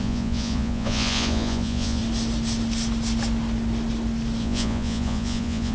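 Brush strokes on heavy watercolor paper: soft, short scratchy swishes, the longest about a second in, over a steady low hum.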